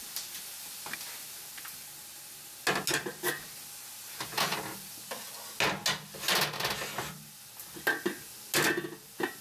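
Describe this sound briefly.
Bacon and onion frying in a pan with a steady faint sizzle, broken by metal pot-and-lid clattering against the gas hob grate.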